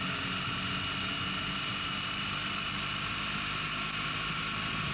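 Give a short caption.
Motorcycle engine running at road speed under heavy wind rush past the onboard camera, the engine note rising and falling a little through the bends.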